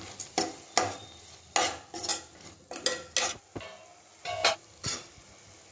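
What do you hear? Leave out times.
Steel spoon stirring frying chopped onions and tomatoes in a metal pot.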